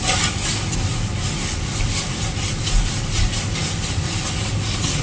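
Sponge scrubbing the stainless-steel front of a dishwasher, a faint run of repeated rubbing strokes.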